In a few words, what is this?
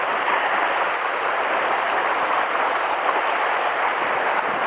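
surf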